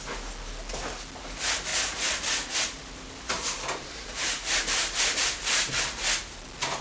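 A hand-held painting tool scrubbing paint onto a large stretched canvas in quick back-and-forth strokes, about four a second. The strokes come in two runs with a short pause about three seconds in.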